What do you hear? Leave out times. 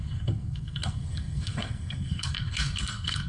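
Diamond sharpening plate on a KME guided-rod sharpener drawn along a knife's edge in many short rasping strokes.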